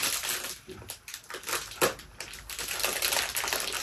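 Plastic packaging crinkling and rustling in short, irregular spells as an item is handled.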